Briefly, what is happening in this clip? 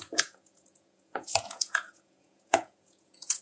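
A metal spoon stirring thick chocolate cake batter in a glass bowl: irregular wet squishes in short clusters, with light clicks of the spoon on the bowl.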